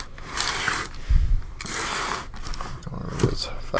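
Cardboard shipping case handled and turned in the hands: scraping and rubbing on the cardboard, with a dull knock about one and a half seconds in.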